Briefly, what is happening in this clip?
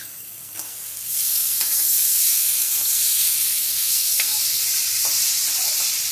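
Thin-cut potatoes sizzling as they fry in a metal kadai, stirred and turned with a slotted metal spatula that clicks and scrapes against the pan.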